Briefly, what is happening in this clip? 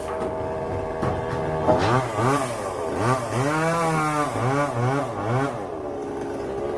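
Petrol chainsaw revving up and down.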